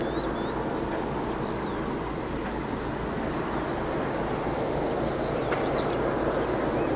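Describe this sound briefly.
Birds chirping repeatedly over a steady low outdoor background rumble.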